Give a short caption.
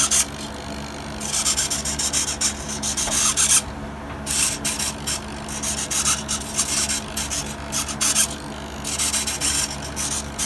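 Micro servo and its plastic gears in a 1/35 M1A2 Abrams model whirring in many short bursts with uneven pauses as they drive the gun up and down: the barrel stabilizer correcting the barrel's angle while the hull is tilted.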